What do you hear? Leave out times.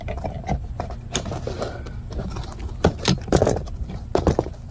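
Adjustable wrench and locking pliers clicking and clanking on the removed mechanical fuel pump and its steel fuel-line fitting while the fitting is worked loose. Irregular sharp metal knocks.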